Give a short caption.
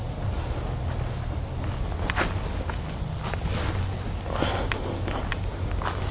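Footsteps of a person walking along a muddy dirt path scattered with dry grass, a string of soft, irregular steps over a steady low rumble.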